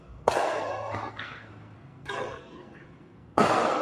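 Badminton racket strings hitting a shuttlecock three times in a rally, sharp cracks that echo in a large hall: one about half a second in, a softer one near the middle, and the loudest near the end.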